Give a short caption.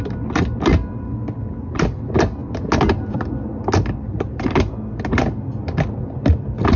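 Short shifter lever and selector-rod joint of a BMW E36 M3 clicking and clunking as the lever is worked through the gears, heard from under the car.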